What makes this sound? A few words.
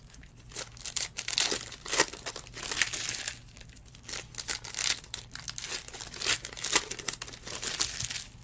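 card pack wrapper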